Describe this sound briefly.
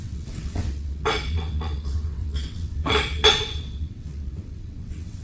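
Spanner clinking on the lathe's steel leveling screws as they are adjusted: a few sharp metallic clinks with a short ring.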